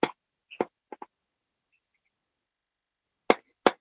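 Computer mouse clicking: a few sharp clicks in the first second or so, some in quick press-and-release pairs, then a louder pair of clicks near the end.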